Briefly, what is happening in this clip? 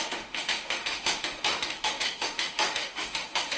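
Sunex 5222 2-ton engine crane's hydraulic ram being pumped by its hand lever, a rapid, regular metallic clicking with each stroke as the boom is raised.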